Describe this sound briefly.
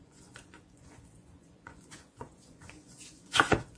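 Chef's knife cutting a Korean radish on a wooden cutting board.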